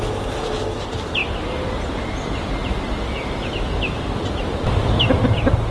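Free-ranging chickens clucking in a farmyard, heard as scattered short high chirps over quiet outdoor background, with a low rumble joining about five seconds in.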